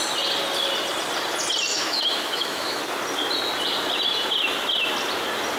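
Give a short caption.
Forest ambience: birds singing over the steady noise of falling water from a waterfall.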